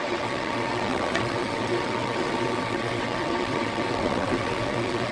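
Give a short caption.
Haas TL-1 CNC lathe running with its spindle and chuck turning a barrel blank, a steady machine whine.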